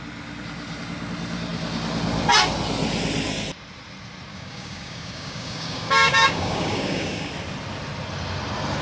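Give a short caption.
Heavy trucks and a car driving past one after another, each pass swelling and fading away.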